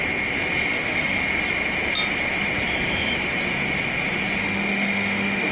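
Steady high-pitched drone of insects, with one short ringing metallic clink about two seconds in. A low, steady hum comes in just past halfway.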